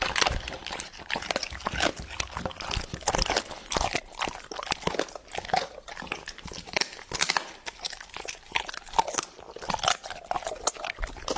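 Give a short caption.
Large dog chewing raw chicken pieces.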